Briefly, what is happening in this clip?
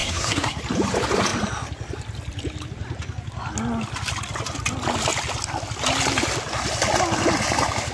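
Shallow muddy water splashing and sloshing as a person wades and gropes through it by hand, in short irregular splashes, with faint voices behind.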